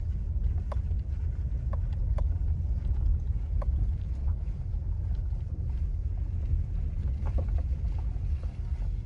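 In-cabin noise of a Subaru SUV rolling slowly over a rough dirt road: a steady low rumble of tyres and drivetrain, with a light tick or knock now and then.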